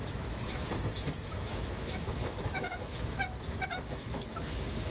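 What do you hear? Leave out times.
Sotetsu 5000 series electric train (lead motor car with a Toyo Denki VVVF inverter and right-angle cardan drive bogies) running between stations, with a steady loud rumble of motors, wheels and rails.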